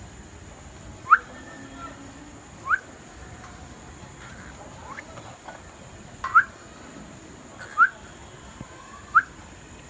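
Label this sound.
cockatiel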